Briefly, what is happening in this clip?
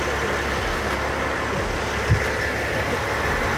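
Heavy crane truck's diesel engine idling steadily with a low rumble.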